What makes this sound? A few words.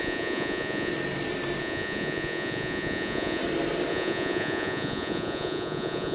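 power drill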